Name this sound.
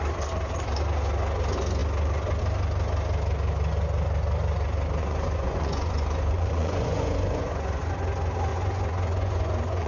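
tractor engine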